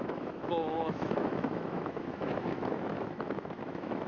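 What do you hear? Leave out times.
A Honda Super Cub 110's small single-cylinder four-stroke engine held at full throttle, pulling the bike up toward its top speed of about 85 km/h, under heavy wind rushing over the microphone. Above 80 km/h the wind resistance is a bit much for it, and it struggles to go any faster.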